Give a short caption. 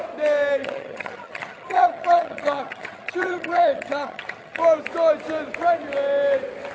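Football crowd singing a chant and clapping along.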